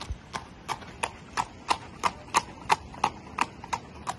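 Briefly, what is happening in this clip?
Hoofbeats of a bay gelding trotting on hard-packed dirt.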